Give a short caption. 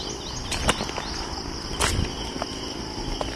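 Steady high-pitched insect chirring.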